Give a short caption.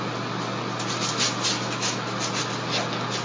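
A cat digging in cat litter in a plastic litter box: irregular scrapes and rattles of litter over a steady low hum.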